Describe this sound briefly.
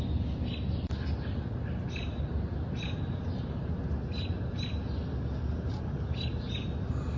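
A fledgling American robin calling with repeated short, high chirps.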